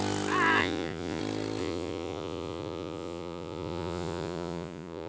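A motor vehicle's engine running at a steady idle, holding one even pitch, which cuts off just before the end.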